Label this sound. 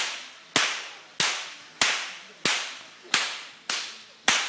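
stockwhip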